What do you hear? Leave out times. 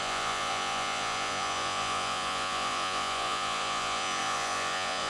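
Heat gun blowing steadily with a slight whine, pushing thick Stone Coat Platinum Coat epoxy to form waves and lacing; it takes a lot of heat to move.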